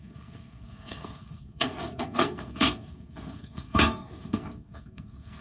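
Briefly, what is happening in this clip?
Folding sheet-metal camp oven being unfolded and its panels and racks handled: irregular metallic clicks and clanks.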